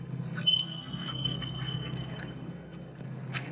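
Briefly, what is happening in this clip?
Baitcasting reel being cast.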